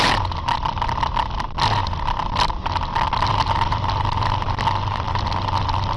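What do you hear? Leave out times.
Motorcycle riding heard from a camera mounted on the bike: heavy wind noise across the microphone with the engine running underneath.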